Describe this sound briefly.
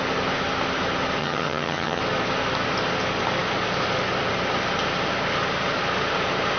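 Steady mechanical hum of an idling engine, with a few faint ticks.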